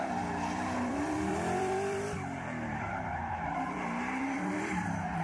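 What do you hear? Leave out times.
Turbocharged Chevy Silverado pickup's engine revving up and falling back again and again while its tyres squeal and skid through drifts.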